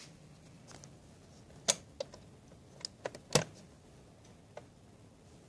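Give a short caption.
A few separate sharp clicks and knocks.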